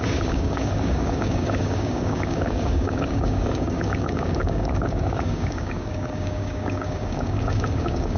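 Tripe in tomato sauce simmering in a steel pot, a steady bubbling with many small scattered pops.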